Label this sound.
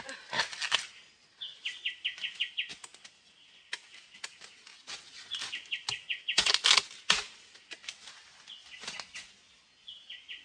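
bird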